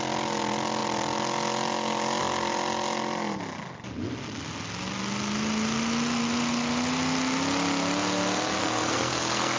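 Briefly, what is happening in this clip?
Mud-bog trucks' engines at high revs in a mud pit.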